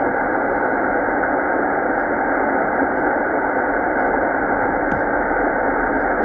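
Tecsun S-2200x shortwave receiver in single-sideband mode giving out steady static as it is tuned up through the empty low end of the 9 MHz band, the hiss cut off above the voice range by the sideband filter. A couple of faint clicks near the end.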